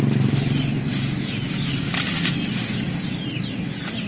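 Dry twigs and brushwood rustling and snapping as they are pulled from a pile and broken up for kindling, with a short burst of crackling about halfway through. Under it runs a steady low hum, and birds chirp throughout.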